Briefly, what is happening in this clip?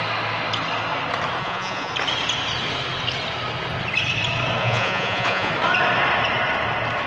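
Badminton play in a large hall: shoes squeaking on the wooden court floor several times, and scattered sharp racket-on-shuttlecock hits.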